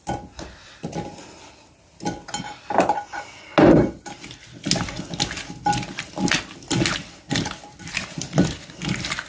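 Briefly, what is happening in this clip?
Hands mixing cut potato and carrot pieces into a thick sauce in a glass bowl: irregular soft clicks and wet handling sounds.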